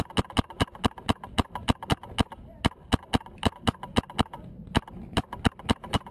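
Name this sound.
paintball marker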